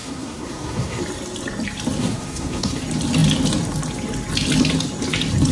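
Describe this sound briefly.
Chopped onion sizzling in hot sunflower oil in a nonstick frying pan.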